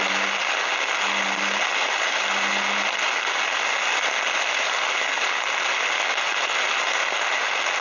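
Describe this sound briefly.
Steady outdoor background hiss with faint high steady tones.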